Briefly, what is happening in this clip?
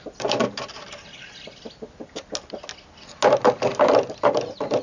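Nagoya Cochin hens clucking close by, with several longer drawn-out calls, over many sharp taps as they peck at feed in a wooden feed box.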